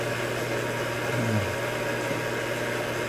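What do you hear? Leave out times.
Steady low machine hum, such as the cooling fan of an ultrasound scanner or the room's ventilation.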